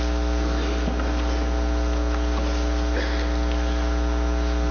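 Loud steady electrical mains hum in the audio feed, a low drone with a buzzy stack of overtones that does not change, with a few faint clicks and rustles over it.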